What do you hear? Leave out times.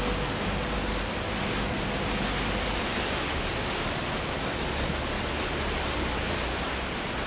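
Steady rush of wind and water with a low rumble from a boat under way at speed.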